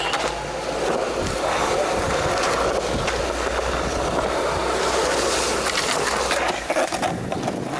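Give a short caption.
Skateboard wheels rolling over smooth concrete in a continuous rumble, heard up close as the board passes. Several sharp clacks of the board hitting the ground are scattered through it.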